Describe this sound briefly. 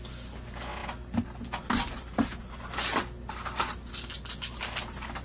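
Hands opening a Panini Origins football card box: tearing into the box and its wrapper and handling foil-wrapped card packs, a long run of scattered taps, rustles and crinkles over a low steady hum.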